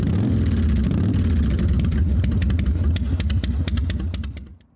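Motorcycle engine running loud and steady, with sharp crackles over it, cutting off suddenly near the end.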